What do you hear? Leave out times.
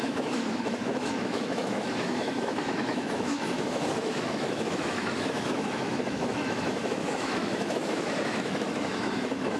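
Double-stack intermodal freight train's loaded well cars rolling past: a steady rumble of steel wheels on rail with repeated clickety-clack of the wheels.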